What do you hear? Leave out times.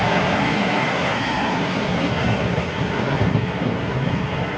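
2005 John Deere 4720's turbocharged four-cylinder diesel running as the tractor drives on gravel and works its front loader, with a steady high whine over the engine and a few knocks.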